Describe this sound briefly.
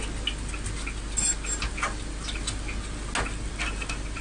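Steady low electrical hum from a powered-up, opened Commodore 128, with faint quick ticking and scattered sharp clicks and taps from fingers touching its chips.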